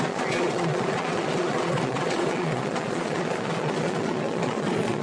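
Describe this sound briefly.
An old stationary engine running slowly.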